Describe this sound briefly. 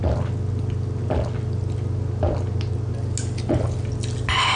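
Close-miked eating: wet mouth clicks and chewing, broken by several long slurps of glass noodles, over a steady low hum.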